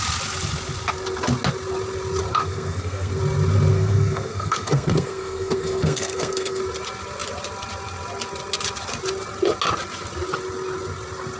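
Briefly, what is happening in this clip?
Chicken pieces sizzling in oil and masala in a nonstick kadai, with a metal spatula clicking and scraping against the pan as they are stirred.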